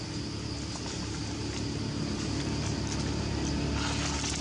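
An engine running with a steady low hum that grows gradually louder. A rustling noise joins near the end.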